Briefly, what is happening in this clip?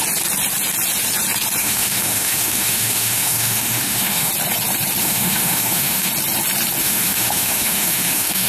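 Fountain's thin water jets spraying up and splashing down onto the grated basins, a steady gushing hiss of falling water.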